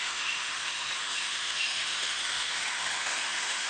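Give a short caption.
Motorized toy train running around a plastic track: a steady whirring, rattling hiss from its small motor and wheels.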